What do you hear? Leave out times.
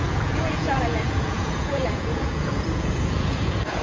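Road traffic heard while riding a scooter.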